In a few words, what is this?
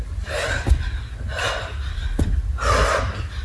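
breathing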